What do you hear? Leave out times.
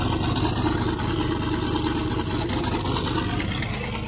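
Turbocharged LS V8 running at a steady idle just after start-up, with no downpipe fitted, so the exhaust leaves straight from the BorgWarner S485 turbine housing.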